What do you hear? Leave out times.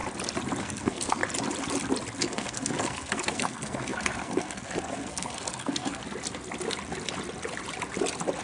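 HHO (hydrogen-oxygen) gas from an electrolysis generator bubbling hard out of a hose held under water in a plastic bucket: a continuous churning gurgle.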